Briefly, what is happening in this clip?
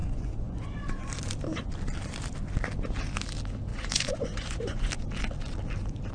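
A cat crunching and chewing on something held to its mouth: many quick irregular crunching clicks throughout.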